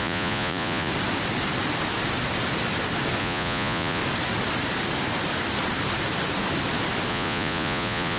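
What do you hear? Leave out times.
Steady rush of water from a small waterfall cascading over boulders into a pool.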